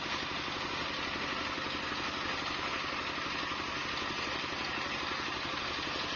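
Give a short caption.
Stationary single-cylinder diesel engine running steadily, driving a truck-mounted circular saw as a mahogany beam is ripped lengthwise through the blade.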